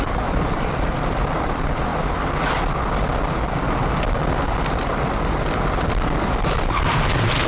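Steady road and wind noise inside a car driving at high speed, picked up by a dashboard camera's microphone. The rush swells louder and harsher near the end as a collision happens just ahead.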